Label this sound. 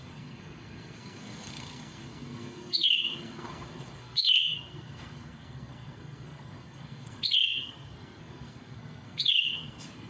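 bulbul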